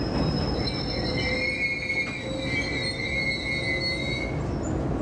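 Metrolink bilevel commuter train's steel wheels squealing as it slows to a stop, over the low rumble of the train. Several high, wavering squeals overlap and die away about four and a half seconds in.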